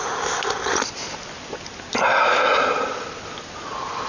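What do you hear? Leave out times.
A man sipping hot coffee from an enamel mug.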